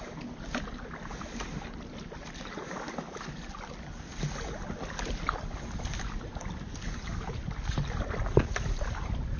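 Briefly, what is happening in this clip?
Kayak paddle strokes splashing into the water in a steady rhythm, with water washing along the narrow hull.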